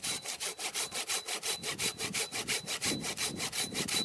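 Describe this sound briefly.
Small folding camping saw cutting through a log by hand, in fast, even back-and-forth strokes.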